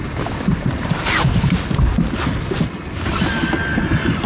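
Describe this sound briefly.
Small waves lapping and slapping against a fishing boat's hull in a light chop: an irregular string of low knocks.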